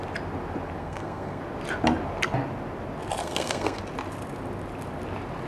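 Crunchy bites into crispy deep-fried pork belly: a few sharp crunches about one and a half seconds in, then a cluster of crackling crunches a little later, followed by quieter chewing.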